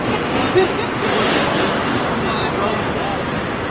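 Busy city street ambience: steady traffic noise with the indistinct chatter of passers-by, and a brief knock just under a second in.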